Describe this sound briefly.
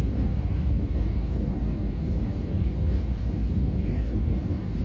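Cabin noise of an Airbus A321neo: a steady low rumble that holds even throughout, with no distinct knocks or changes.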